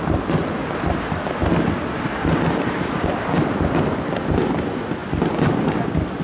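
Aerial fireworks shells bursting in quick succession, overlapping booms and crackling merging into a continuous dense rumble.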